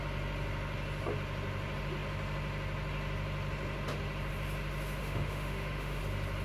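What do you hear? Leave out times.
Motor cruiser's inboard diesel engine running at a steady speed, an even hum that does not change.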